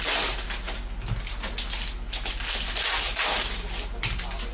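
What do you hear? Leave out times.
Trading-card packs and cards being handled.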